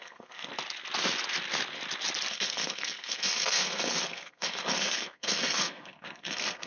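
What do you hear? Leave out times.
Plastic bubble wrap crinkling and tearing as it is pulled and cut away from a small item.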